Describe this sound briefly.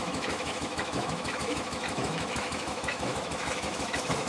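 Ruston Hornsby 6PB stationary engine running steadily and belt-driving a Lee Howl Compactum 3-inch reciprocating water pump: a fast, even mechanical clatter of the pump's gears and pistons, with water splashing from the outlet pipe into a tub.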